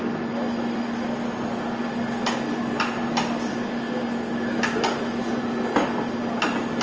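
Assembly-line handling of an aluminium electric-drive housing in a fixture. Sharp clicks and knocks of metal parts and clamps come about nine times at irregular intervals, over a steady low hum.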